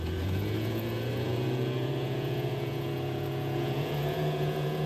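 Speedboat outboard engine running under power, its pitch climbing in two steps as the revs rise.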